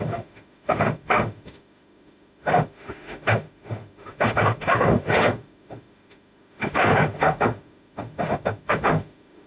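Clay roof tiles being handled: short scrapes and clacks of tile on tile and on the wooden battens, in five irregular clusters, the loudest about seven seconds in.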